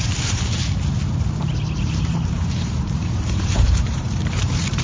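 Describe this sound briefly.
Leaves of garden plants rustling as a hand brushes through them, with handling noise on a handheld phone's microphone: a steady low rumble broken by scattered soft rustles and clicks.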